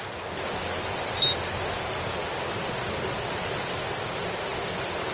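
Fast, shallow river current rushing over stones, a steady even noise. A brief sharp high-pitched click about a second in.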